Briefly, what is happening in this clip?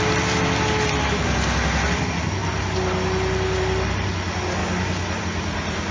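Engine of a boat travel lift running steadily with a loud low drone while it lowers a sailboat into the water.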